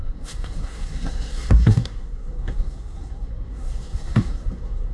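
Steady low hum and faint hiss of room noise, with a few soft knocks, the loudest a double knock about two seconds in and a smaller one near the end.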